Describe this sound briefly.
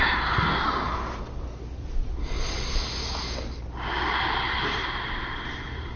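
Slow, soft human breathing.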